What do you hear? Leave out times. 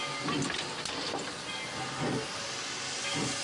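Virginia & Truckee No. 25 steam locomotive hissing steam.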